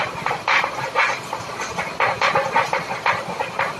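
Chalk tapping and scratching on a chalkboard as words are written: an irregular run of short clicks, about three or four a second.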